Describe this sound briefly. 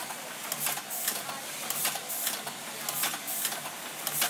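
Metal-fittings factory machinery running steadily.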